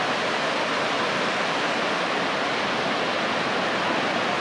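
Distant surf breaking on a beach: a steady, even rush of sea noise with no single wave standing out.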